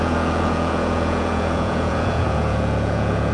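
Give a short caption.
Yamaha RMAX side-by-side's 999 cc parallel-twin engine and drivetrain droning steadily while driving at low speed, the pitch rising and falling as the throttle and road speed change.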